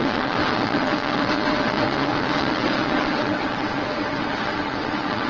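Cylindrical grinding machine grinding a lathe spindle under a flood of coolant: a steady hiss with a low steady hum underneath.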